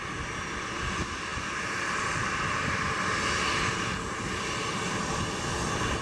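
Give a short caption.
Boeing 737 jet engines running as airliners land and move along the runway, a steady loud jet noise.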